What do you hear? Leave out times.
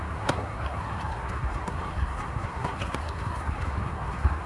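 Tennis ball struck by racquets and bouncing on a hard court during a doubles rally.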